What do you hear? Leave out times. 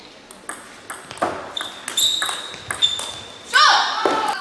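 Table tennis rallies: the celluloid ball clicking off bats and table in five separate bursts, with voices calling out around the points and quieter pauses between them, echoing in a large hall.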